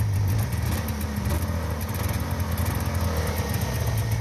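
Yamaha 440 SS snowmobile's two-stroke engine running steadily after being started, with no revving.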